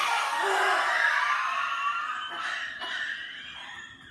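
A woman's forceful open-mouthed breathy roar, the lion's-breath exhalation of yoga (here called the 'silent scream'). It starts suddenly and loud, then trails off over about four seconds.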